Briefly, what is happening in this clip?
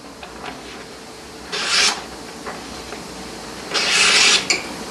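Freshly sharpened chopper blade slicing through a sheet of paper in a paper-cutting test of the edge.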